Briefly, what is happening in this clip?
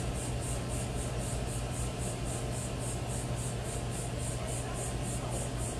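Steady low mechanical hum under a constant hiss, with a fast, even pulsing high in the sound and a few faint clicks.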